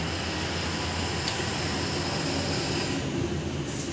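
A steady low mechanical rumble with a constant hum, like a running engine or machine, and a faint short click about four seconds in.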